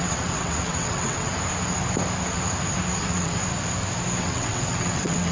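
Steady high-pitched chorus of insects, with a faint low hum under it and two small knocks, about two and five seconds in.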